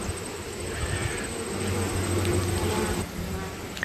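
Honey bees buzzing faintly around the hive boxes, the hum swelling a little in the middle and falling away near the end.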